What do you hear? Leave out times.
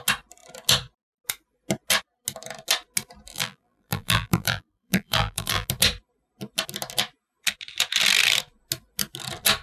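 Small magnetic balls clicking and snapping against each other in quick, irregular runs of sharp clicks as they are set in place by hand.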